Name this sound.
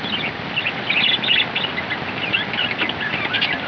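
hammer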